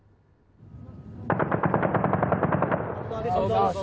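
Automatic gunfire: a rapid, sustained string of shots starting about one and a half seconds in. Near the end, men shout over more shots that someone is wounded.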